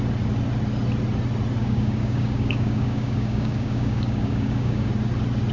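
A steady low electrical hum with even background noise, unchanging throughout.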